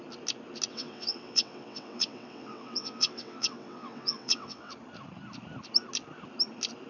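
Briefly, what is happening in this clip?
Male European stonechat calling over and over: short high whistles mixed with sharp clicking 'tack' notes, the call that sounds like two stones knocked together.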